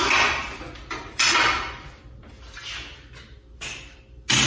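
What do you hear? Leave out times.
About a dozen separate clunks and rattles, each sudden and dying away quickly.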